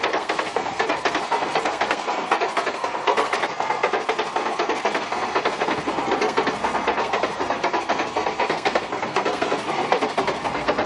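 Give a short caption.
Passenger coaches of an express train passing at high speed, wheels clattering over the rail joints.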